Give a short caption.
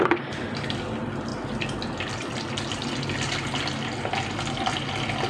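Hot water pouring from a stainless-steel thermos flask into a steel basin.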